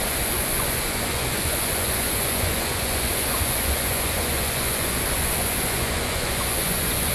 Stream of sound, Bird calls
Sony PCD D50
New Taipei City, Taiwan, 16 July 2012, ~08:00